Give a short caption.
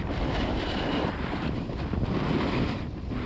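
Wind rushing over an action camera's microphone together with the steady hiss and scrape of edges sliding down packed, groomed snow.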